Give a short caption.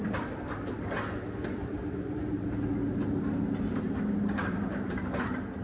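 A streetcar passing on street tracks.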